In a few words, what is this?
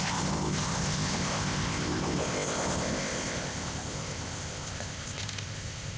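traffic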